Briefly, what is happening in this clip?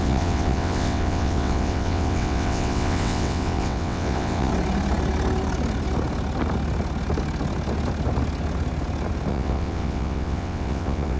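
Class 08 diesel shunter's English Electric six-cylinder engine running steadily.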